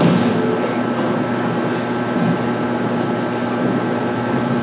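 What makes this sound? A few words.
stage movement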